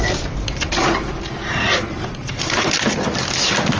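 Small handling sounds: light rustling and clicks as objects and paper are moved, with one sharper click about three seconds in.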